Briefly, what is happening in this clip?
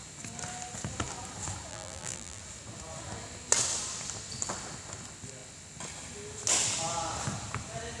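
Badminton racket swung hard through the air during shadow footwork.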